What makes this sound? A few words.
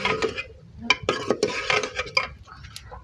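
ladle in pot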